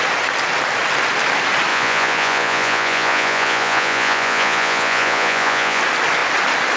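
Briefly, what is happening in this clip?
A large crowd applauding steadily, many hands clapping at once in a long, unbroken ovation.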